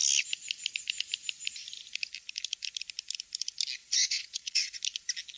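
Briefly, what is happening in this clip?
Edible-nest swiftlet calls played as a swiftlet-house lure track: dense, unbroken high-pitched chirping and twittering, with nothing in the low range.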